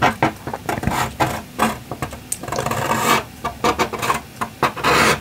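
Brush pen scratching across paper in a run of quick short strokes, with two longer drawn-out strokes about two and a half seconds in and near the end, as the outline of a head of hair is inked.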